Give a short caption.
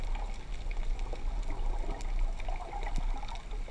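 Underwater ambience picked up by a diving camera.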